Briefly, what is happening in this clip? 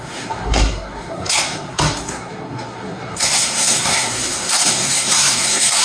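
Washing machine drum turning mid-wash with a load of silicone pop-it toys.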